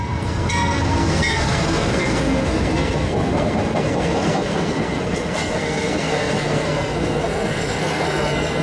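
Amtrak passenger train passing close by. The diesel locomotive goes by as the horn ends at the start, then comes a steady rush of the passenger cars' wheels on the rails with scattered clicks.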